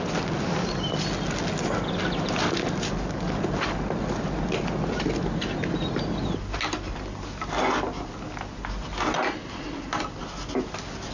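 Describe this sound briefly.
Scattered light clicks and knocks of small objects being handled on a table.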